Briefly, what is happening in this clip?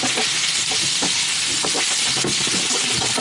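Strips of meat sizzling in a frying pan as they are stir-fried, with the spatula scraping and tapping against the pan at irregular moments.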